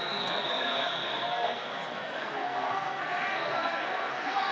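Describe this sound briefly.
Indistinct chatter of many voices in a large sports hall.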